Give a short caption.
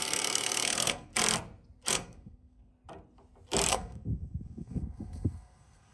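Cordless drill driving a screw into pine board.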